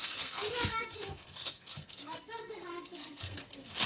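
Soft, indistinct speech in a small room, a child's voice among it, in two short stretches, with light rustles and taps of aluminium foil being handled.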